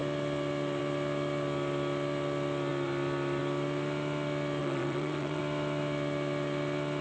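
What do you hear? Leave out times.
Yamaha 40 hp outboard motor running steadily at high speed, driving a speedboat along a river.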